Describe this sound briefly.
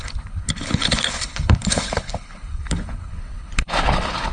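Rocks knocking and grating against each other as they are handled and set into a dry-stone wall, with a few sharp knocks.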